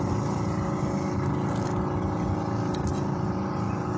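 Small boat engine running steadily with an even drone.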